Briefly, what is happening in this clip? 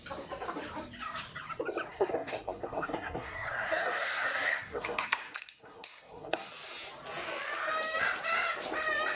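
Aseel chickens clucking and calling in a wire-mesh coop.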